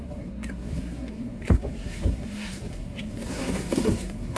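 Steady low rumble inside a stationary car, with a few knocks and some rustling from handling a takeout fries container.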